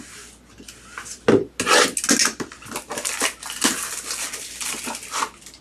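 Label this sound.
plastic wrapper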